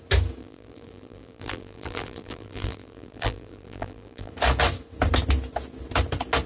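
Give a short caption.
Plastic bottom cover of a Dell Inspiron 3793 laptop being set on and pressed down by hand, its clips snapping into place in a string of sharp clicks and light knocks.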